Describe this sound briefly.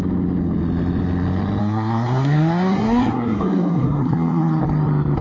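1992 Nissan Skyline's engine and exhaust while driving, heard at the rear of the car.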